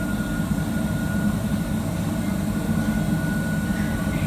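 Steady low hum of kitchen machinery, with a thin steady whine above it.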